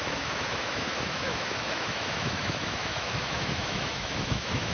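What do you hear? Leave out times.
Water rushing down a lakeside overflow channel, mixed with wind on the microphone.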